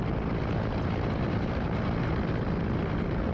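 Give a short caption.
Mi-8-type military helicopter in low flight.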